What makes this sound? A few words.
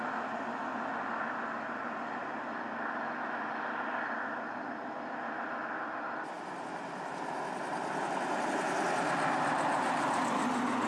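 fire truck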